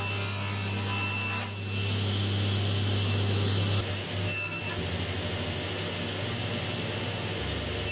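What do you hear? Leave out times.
A drill press bores into wood with a dust-extraction vacuum running.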